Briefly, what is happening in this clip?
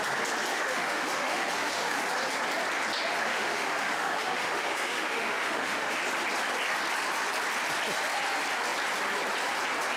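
A large seated audience applauding, with dense, steady clapping.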